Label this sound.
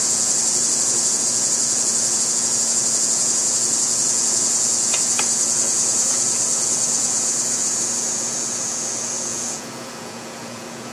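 insect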